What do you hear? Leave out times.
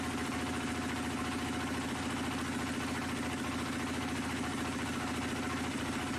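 Band sawmill cutting a large mahogany log, the machine running with a loud, steady drone.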